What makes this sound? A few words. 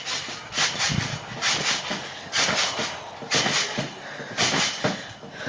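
trampoline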